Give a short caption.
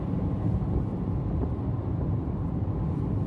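Steady road and engine noise of a car driving at highway speed, heard from inside the cabin, a low rumble of tyres and wind.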